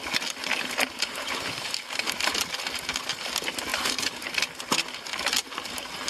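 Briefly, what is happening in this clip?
Mountain bike riding over rocky dirt singletrack: continuous rattling and clattering of the bike, with tyres crunching over stones and gravel.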